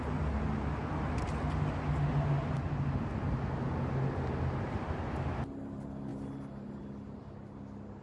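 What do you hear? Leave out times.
Road traffic passing on a busy street: engines and tyres with a low engine hum.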